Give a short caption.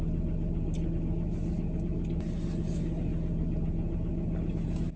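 Steady low rumble and hum inside a stationary car.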